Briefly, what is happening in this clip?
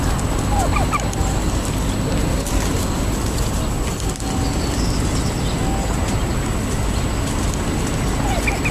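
Wild turkeys feeding, giving a few soft short calls, over a steady low background noise.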